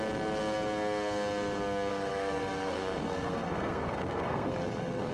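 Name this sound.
tornado siren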